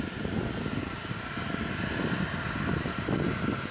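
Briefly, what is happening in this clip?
Boeing 737-800's CFM56-7B jet engines during landing: a steady jet roar with a high whine, over an uneven low rumble.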